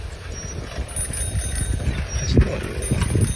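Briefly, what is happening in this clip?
Bicycles rolling up on a concrete path, with scattered knocks and rattles from the wheels and frames.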